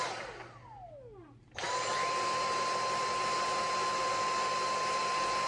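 Cordless stick vacuum switched on and released almost at once, its motor whining down in a falling pitch. About one and a half seconds in it is switched on again and runs steadily with a high whine and rushing air, then cuts off near the end.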